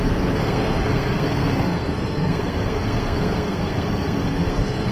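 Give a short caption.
Passenger coaches rolling past close by, their wheels running steadily on the rails.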